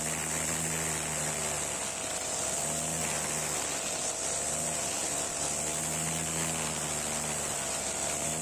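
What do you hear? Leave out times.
Honda four-stroke backpack brush cutter running at working speed, its nylon string line cutting grass. The engine note rises and falls over and over as the line bites into the grass and frees up again.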